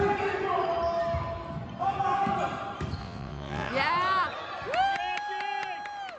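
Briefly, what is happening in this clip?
Volleyball being played in a reverberant gymnasium: sharp ball hits and bounces over steady crowd and player voices.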